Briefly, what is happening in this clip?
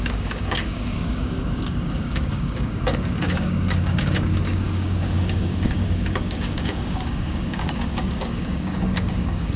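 Small clicks and taps of a screwdriver and the contactor's screws and wiring being handled as a replacement contactor is screwed into a heat pump's control panel.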